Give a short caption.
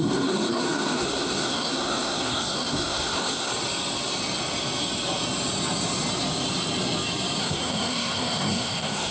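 W.G. Bagnall narrow-gauge steam tank locomotive hissing steam steadily.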